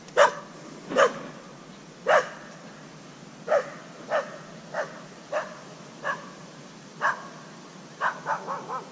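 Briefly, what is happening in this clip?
A dog barking over and over.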